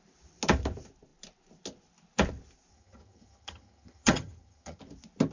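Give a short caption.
Sharp clicks and knocks of a hand tool working the ends of heavy electrical cable wires, about half a dozen separate snaps with small ticks between.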